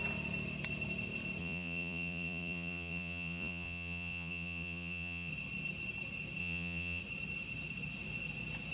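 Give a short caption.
Steady, shrill chorus of insects (crickets or cicadas) on two high pitches.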